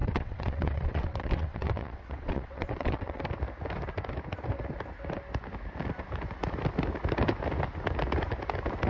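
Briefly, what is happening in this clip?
Mercedes-Benz E63 AMG (W212) with its naturally aspirated 6.2-litre V8, driven at highway speed: a deep steady engine and road rumble under heavy wind rush.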